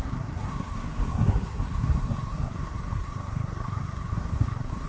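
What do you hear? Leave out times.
Motorcycle engine running steadily while riding, with wind noise on the microphone.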